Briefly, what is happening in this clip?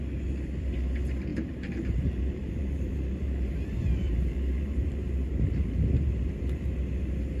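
A steady low rumble for most of the stretch.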